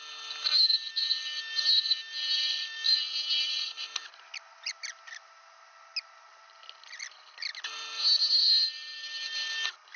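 A turning tool cuts into the inside of a small black locust bowl spinning on a small Harbor Freight benchtop lathe, making a hissing scrape for about four seconds. Then comes a pause with a few light clicks, the lathe still running, and another short cut starts about seven and a half seconds in.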